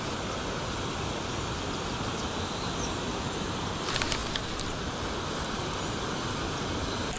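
Steady wind noise on the microphone. About three and a half seconds in, a louder rush with a few sharp clicks comes as a baitcasting rod is cast and its reel is handled.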